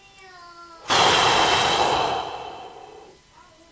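A man's long, heavy sigh close to the microphone, starting suddenly about a second in and fading away over two seconds. Before it, and faintly again near the end, a small child's high voice babbles.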